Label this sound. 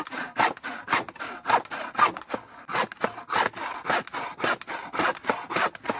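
hand saw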